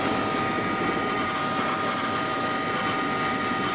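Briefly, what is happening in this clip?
Helicopter in flight heard from inside the cabin: loud, steady engine and rotor noise with a constant high whine running through it.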